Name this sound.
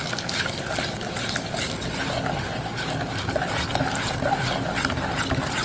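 whisk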